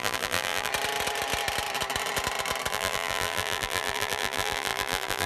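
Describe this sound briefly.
König 500 cc two-stroke flat-four racing motorcycle engine running steadily.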